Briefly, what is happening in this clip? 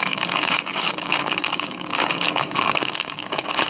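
Long fingernails tapping and scratching quickly on hard plastic objects, a dense run of light clicks and scrapes.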